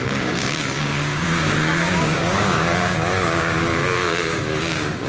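Several dirt-bike engines running and revving unevenly, with a crowd's voices underneath.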